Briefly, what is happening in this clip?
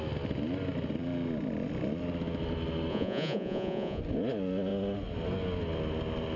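KTM 125 SX two-stroke single-cylinder dirt bike engine under way, revving up and down. Its pitch keeps rising and falling with the throttle.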